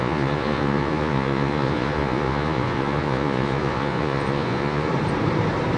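Steady road and tyre noise with engine hum inside a car's cabin, driving at highway speed.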